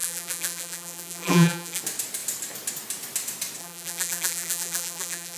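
Soft, rapid mouth clicks, several a second, from a child sucking and chewing on a pacifier. A brief low vocal sound comes about one and a half seconds in.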